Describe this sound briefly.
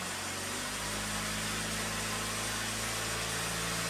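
A 2009 Chevrolet Malibu Hybrid's 2.4-litre four-cylinder engine running steadily at fast idle.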